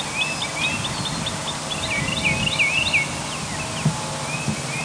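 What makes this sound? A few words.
bird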